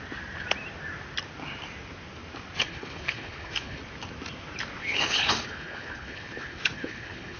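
Eating close up: wooden chopsticks clicking sharply against the plate every second or so, with chewing, and a short rising bird call about four and a half seconds in.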